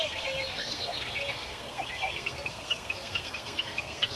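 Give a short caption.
Many small birds singing at once: a dense chorus of high chirps and trills running throughout.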